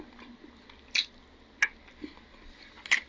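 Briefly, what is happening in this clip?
Close-up eating sounds of a person eating rice and curry by hand: chewing, lip smacks and sucking at the fingers, heard as irregular sharp wet clicks.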